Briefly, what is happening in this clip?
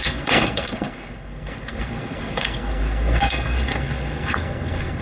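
Irregular clicks, clinks and knocks of metal and plastic fan parts being handled and set down while an electric fan is taken apart by hand.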